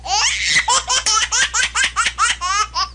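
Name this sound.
laughter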